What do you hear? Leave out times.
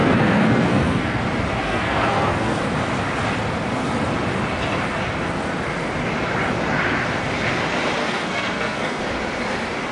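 British Airways Airbus A380's four Rolls-Royce Trent 900 jet engines at takeoff thrust during the takeoff roll and rotation.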